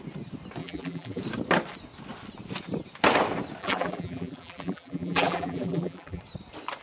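Rustling with several sharp cracks and knocks as someone climbs among the branches and boards of a treehouse, while a small bird chirps quickly and repeatedly near the end.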